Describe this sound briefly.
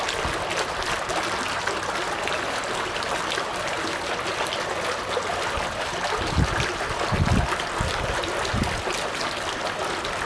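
Small water jets of a stone fountain splashing steadily into their basins and the pool below.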